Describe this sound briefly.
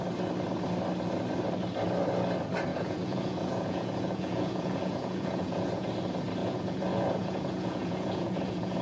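Ragdoll mother cat purring steadily while nursing her newborn kittens, with faint soft sounds of the kittens suckling.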